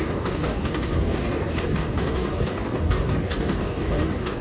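NYC subway R142A train running past on elevated track: a steady loud rumble of wheels on rail, with the wheels clacking repeatedly over rail joints.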